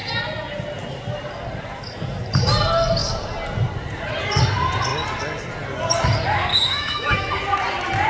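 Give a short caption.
Basketball being dribbled on a hardwood gym floor, repeated thuds echoing in the hall, with players and spectators calling out over it.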